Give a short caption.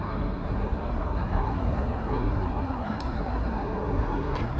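Steady road and traffic noise heard while riding a bicycle through city streets.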